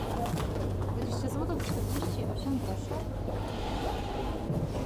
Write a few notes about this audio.
Doing shopping at housing estate supermarket.